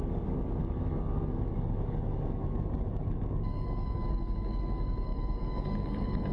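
Cabin noise inside a Robinson R44 helicopter: steady main-rotor and engine noise. A steady high-pitched tone joins about three and a half seconds in.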